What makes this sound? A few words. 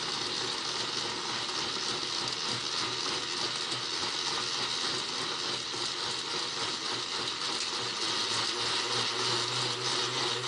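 mixer grinder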